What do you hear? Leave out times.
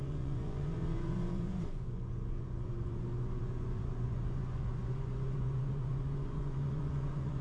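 A 1992 Nissan March's small four-cylinder engine heard from inside the cabin on the move, running over steady road and tyre noise.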